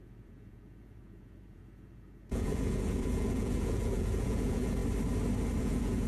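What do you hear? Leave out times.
Compressed-air blow gun blasting air through a fuel line fitting by the fuel filters on a 1977 International Harvester 574 diesel.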